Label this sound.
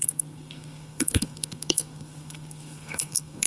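computer clicks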